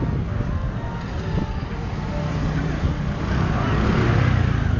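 Motor scooter engine approaching and passing close by, growing louder over the last couple of seconds, over the hum of street noise.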